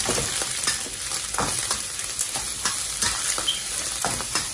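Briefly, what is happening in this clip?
Fried rice sizzling in a wok over a high gas flame while a metal spatula scrapes and clacks against the wok as it is stirred.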